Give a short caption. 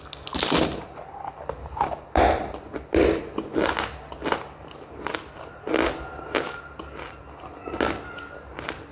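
Close-up biting and chewing of hard, dry, roasted black 'slate item' chunks: a long run of sharp crunches with grinding chews between them.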